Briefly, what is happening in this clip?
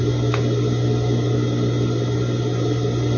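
A steady low mechanical hum.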